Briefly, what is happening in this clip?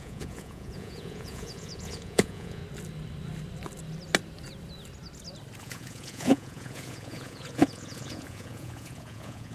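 Irregular sharp knocks of a long-handled hoe chopping into damp soil, over a faint trickle and slosh of water.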